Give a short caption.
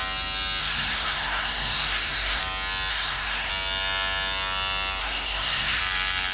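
Battery beard trimmer buzzing steadily as it cuts through hair on the head, its pitch dipping slightly now and then.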